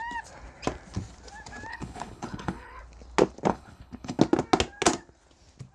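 Plastic powder tub and scoop being handled, with a run of sharp clacks and knocks, loudest a little past the middle. A hen makes short rising-and-falling calls several times.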